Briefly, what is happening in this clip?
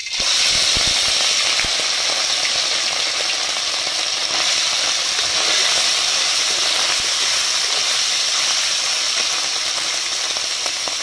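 Small whole river fish hitting hot oil in a metal karahi.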